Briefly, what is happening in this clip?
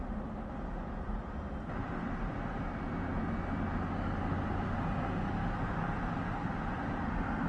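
Mercedes EQS SUV, an electric car, driving on the open road: tyre and wind noise with no engine sound. The sound changes abruptly several times as the shots change, and a few short rising tones come through now and then.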